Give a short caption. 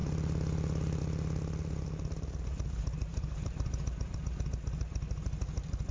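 Harley-Davidson Shovelhead FLH's V-twin engine running at a steady pitch, as when cruising.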